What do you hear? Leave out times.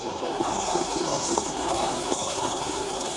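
Shop vacuum cleaner running with a steady whine, its hose drawing a vacuum on a lathe headstock gearbox so that the oil stays in the sump.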